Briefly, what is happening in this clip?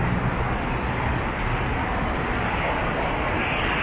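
City street ambience dominated by steady road traffic noise, with a few swells as vehicles pass.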